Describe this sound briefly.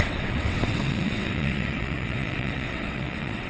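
Wind rushing over the microphone of a camera carried on a paraglider in flight, a steady rumbling hiss.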